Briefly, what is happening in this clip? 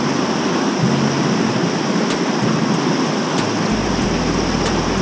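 Fast-flowing stream rushing over rocks and rapids: a steady rush of water.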